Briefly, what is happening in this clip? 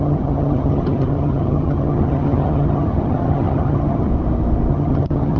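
Steady engine drone and road noise inside the cab of a Mercedes Actros semi-truck, 12.8-litre engine, while driving.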